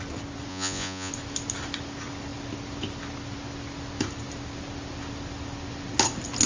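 Scattered light clicks and taps from the mechanism of a disassembled Kodak Retina IIS camera being handled while the screw that times the shutter release against the film-advance release is adjusted. Two louder clicks come close together near the end.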